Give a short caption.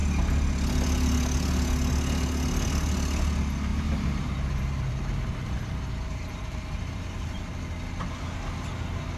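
A motorcycle engine fitted in a small van, running under way and heard from inside the cabin together with road noise.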